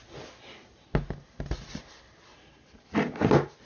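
Soft foam squishy toys dropped onto a tabletop, landing with short soft thuds: one about a second in, a fainter one just after, then a louder cluster of thuds near the end.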